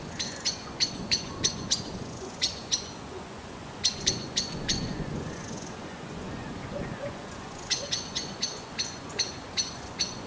Chemin des Ronferons, Merville-Franceville-Plage, France - Birds
Birds around my home place, Zoom H6
November 2018